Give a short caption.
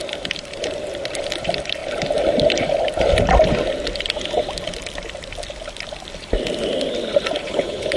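Underwater sound through a GoPro's waterproof housing.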